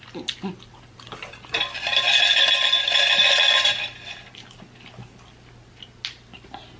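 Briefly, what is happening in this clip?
Eating sounds from a spicy-food challenge.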